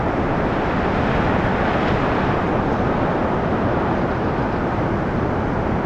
stromboli, sciara del fuego - sound of the sea
sound of the sea near the sciara del fuego, street of fire, where the lava usually goes down after eruptions